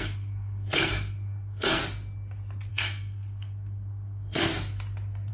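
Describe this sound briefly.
A WE Beretta M9 gas blowback airsoft pistol firing single shots on black gas.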